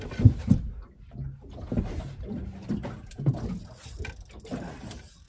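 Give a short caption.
Irregular low knocks and bumps, with a few short clicks, as a fishing rod and its gear are handled on a boat.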